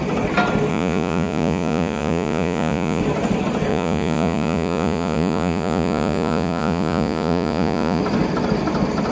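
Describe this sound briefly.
An 1870 mechanical frame saw (scie de long) and its stationary engine running, with a steady mechanical clatter.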